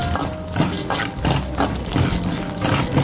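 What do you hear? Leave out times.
A metal spoon stirring and scraping cumin seeds and chana dal frying in hot oil in a steel kadai, in quick repeated strokes over a steady sizzle.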